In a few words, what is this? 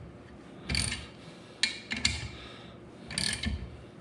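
ratchet wrench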